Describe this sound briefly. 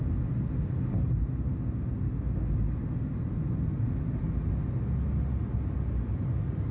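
A car driving along the road: a steady low rumble of tyres and engine.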